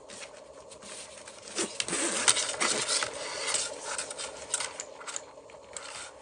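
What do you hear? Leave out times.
Crinkling and scraping of thin white protective wrap as it is pulled off a dark camera carrying case, with light clicks and rubbing as the case is handled.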